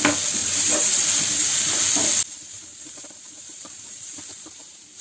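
Onions and bell peppers sizzling in a nonstick frying pan as they are stirred with a wooden spatula, with light scraping ticks. About halfway through the sizzle cuts off abruptly, leaving only faint scrapes.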